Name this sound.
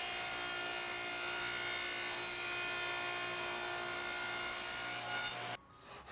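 table saw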